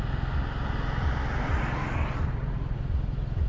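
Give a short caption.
Kia Rondo's exhaust and engine running steadily under way, heard from outside the car over constant road and tyre noise.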